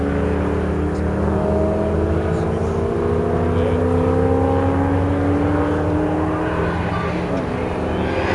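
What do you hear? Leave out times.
Tuned HSV GTS V8 engine pulling hard.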